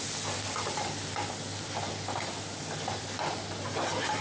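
Masala-coated goat liver sizzling as it fries on high heat in a pressure cooker, stirred with a perforated metal ladle that knocks and scrapes against the pot several times, the loudest knock a little past three seconds in.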